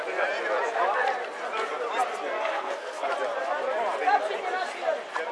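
Crowd of teenagers chattering, many voices talking over one another with no one speaker standing out.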